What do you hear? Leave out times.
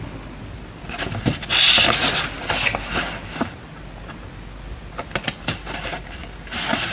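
Pages of a small paper storybook being turned by hand.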